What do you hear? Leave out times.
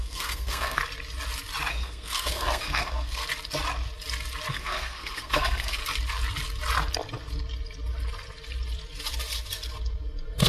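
Gloved hand mixing noodles with kimchi and red chili-paste sauce in a plastic bowl: faint, irregular mixing noise of the plastic glove working through the wet noodles, in two long stretches.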